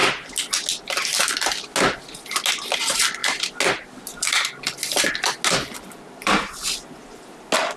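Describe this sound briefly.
Trading cards and clear plastic card sleeves handled close to the microphone: irregular crinkling, rustling and snapping as cards are slid, flipped and sleeved.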